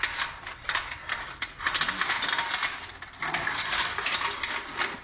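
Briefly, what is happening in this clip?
Metal chain rattling and clinking in irregular bursts as it is handled and hooked up.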